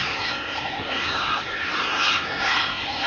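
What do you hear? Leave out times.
White domestic geese honking.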